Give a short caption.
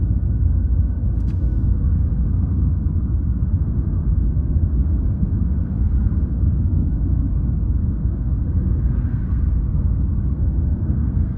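Steady low road and engine rumble heard from inside a car's cabin at highway speed.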